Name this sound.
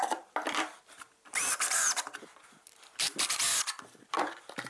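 drill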